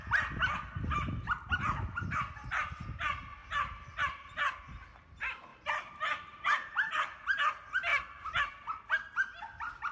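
A two-and-a-half-month-old puppy yapping and barking in quick high-pitched calls, about three a second, worked up by tug and bite play on a rag, with a short lull about halfway through.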